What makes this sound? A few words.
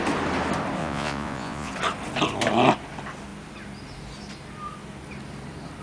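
dog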